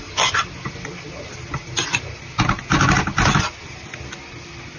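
Metal spoon clicking and scraping while meat sauce is scooped and spread onto lasagna sheets: a couple of single clicks, then a quick run of clicks and scrapes around the middle.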